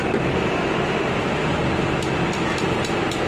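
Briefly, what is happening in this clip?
Mutton frying in a steel karahi over high gas flames: a steady sizzling roar.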